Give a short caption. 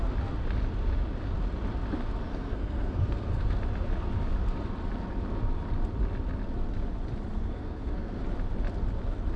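Wind buffeting the microphone of a camera riding on a moving bicycle: a steady, dense low rumble.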